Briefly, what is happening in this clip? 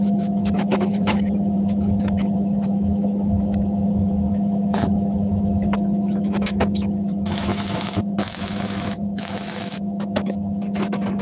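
A steady low mechanical hum runs under light metallic clinks and scrapes as welded steel pot-stand rings and a metal pot are handled on a steel stove top.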